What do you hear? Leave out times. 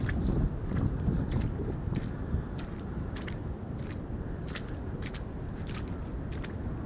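Footsteps on a rocky, pebbly foreshore.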